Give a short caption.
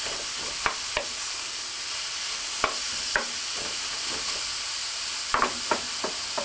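Chopped onion, carrot and celery sizzling steadily as they sauté in a pan, stirred with a wooden spoon that knocks and scrapes against the pan now and then.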